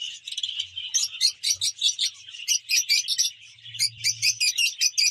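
Flock of lovebirds chattering: a steady stream of sharp, high chirps, several a second.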